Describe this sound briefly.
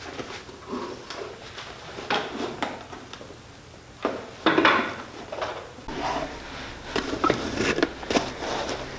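Boot welt being hand-stitched: an awl punching through the leather and thread pulled through and drawn tight, an irregular run of short clicks, scrapes and rasps.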